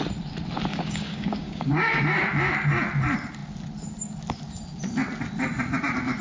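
A run of about five loud, quick duck quacks, followed a couple of seconds later by a second, quieter and longer run of quacks.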